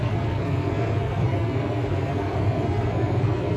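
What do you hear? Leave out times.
Industrial microwave dryer running: a steady low mechanical hum with a broad rush of fan-like noise over it, unchanging throughout.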